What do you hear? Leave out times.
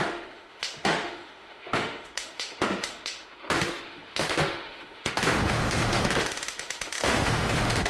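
Drum kit being played.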